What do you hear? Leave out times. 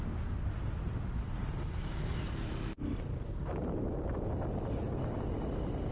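Small motorcycle running at road speed under a rider and passenger, with wind buffeting the microphone.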